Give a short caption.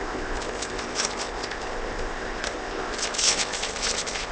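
Steady rushing of a river.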